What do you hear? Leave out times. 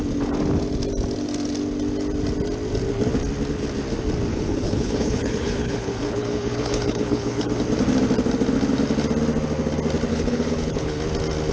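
Dirt bike engine under way, its pitch climbing and dropping again and again as the throttle is opened and shut.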